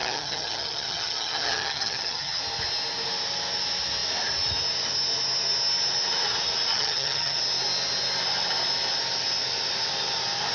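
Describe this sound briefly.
A 9,000-pound electric winch running steadily under load, its motor and gears whining as it drags a car up the ramps into a truck.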